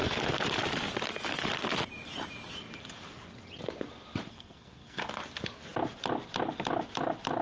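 Red casting sand poured from a plastic zip-top bag into a wooden mould box: a dense rushing, rustling noise that stops about one and a half seconds in. In the second half, a run of sharp knocks, about four a second, from a hammer packing the sand around the buckle pattern.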